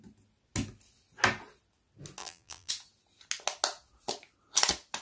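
Plastic shrink-wrap on a hair clipper's battery pack being slit with a craft knife and peeled off the cells: a string of irregular sharp crackles and scrapes.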